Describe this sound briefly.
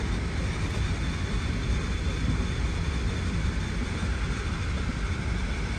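Hankyu 1300 series electric train running steadily, heard from the driver's cab: a continuous low rumble of wheels on rail with a faint steady whine.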